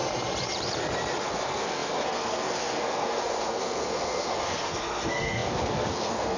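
Several RC drift cars sliding in a tight line on a smooth indoor track: a steady rushing noise from their motors and hard plastic tyres, with brief rising-and-falling tyre squeals now and then, several of them around the middle.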